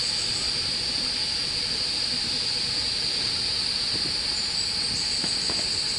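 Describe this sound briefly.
Insect chorus in the forest, a steady high-pitched drone.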